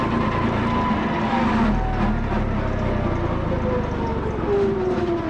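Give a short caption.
Brush-clearing machine running loudly, its whine falling steadily in pitch as it winds down.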